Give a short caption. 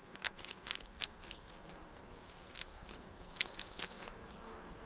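Baby hedgehogs chewing hard food, a scatter of sharp crunching clicks coming in two bouts.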